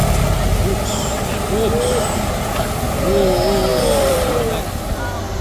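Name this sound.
engine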